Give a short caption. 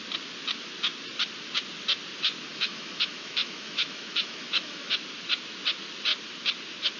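An animal calling.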